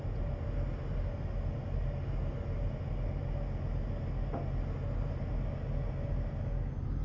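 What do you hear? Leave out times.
Kenworth semi truck's diesel engine idling steadily with the PTO engaged, driving the hydraulic pump for the lowboy trailer's gooseneck.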